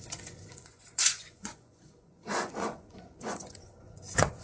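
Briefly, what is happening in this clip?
Scattered clicks, knocks and rustles of something being handled, over a steady low hum.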